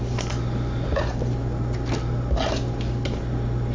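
A few light clicks and taps of trading cards and plastic card holders being handled, over a steady low electrical hum.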